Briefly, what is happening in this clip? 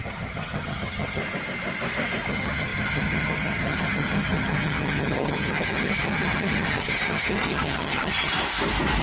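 Small steam tank locomotive running in along the track, its exhaust beats and steam hiss growing gradually louder.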